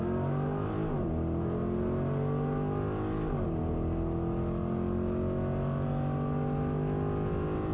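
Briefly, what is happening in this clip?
Stock C8 Corvette's 6.2-litre V8 at full throttle down a drag strip, its pitch climbing and stepping down at each quick upshift as the car pulls away.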